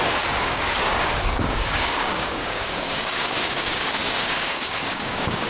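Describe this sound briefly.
Skis carving and spraying through fresh powder snow: a run of rushing hisses that swell and fade, with wind.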